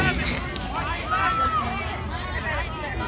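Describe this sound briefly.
Several voices of players and spectators shouting and calling out over each other at a youth football game.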